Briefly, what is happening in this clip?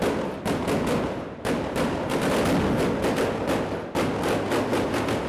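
A chain of mascoli, small iron black-powder mortars set on the ground, going off in rapid succession.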